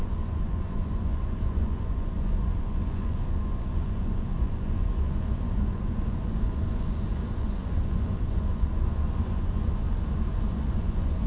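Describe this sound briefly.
Steady low road rumble inside a Tesla's cabin at highway speed, the tyres running on a snow-covered road, with a faint steady high tone over it.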